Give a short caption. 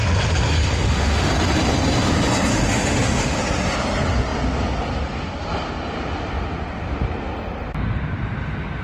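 Twin-engine jet airliners on final approach passing overhead: a steady engine rumble with a whine that slowly falls in pitch.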